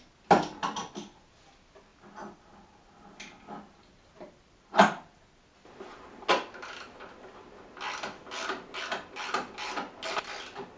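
Hand tools and bolts knocking and clanking while an engine is bolted down to a wooden base. The loudest knock is about half a second in and another comes about halfway, then a quicker run of clicks and knocks near the end.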